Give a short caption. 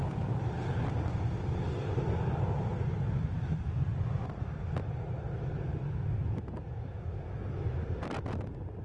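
Twin jet engines of an Embraer E175 regional jet at takeoff power on its takeoff roll. A loud, steady roar swells as it passes and fades as it heads away down the runway. Wind buffets the microphone.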